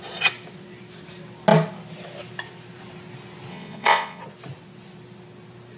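A metal spoon knocking and scraping against a stainless steel mixing bowl and a metal muffin tin while batter is scooped out: a handful of scattered clinks, the two loudest about one and a half and three and a half seconds in.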